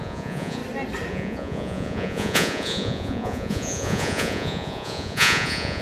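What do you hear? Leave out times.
Squash rally.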